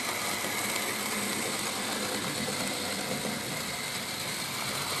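A 1979 N scale Union Pacific gas turbine model locomotive running on DC power: a steady, even mechanical whir and rattle from its small motor, gears and wheels on the track.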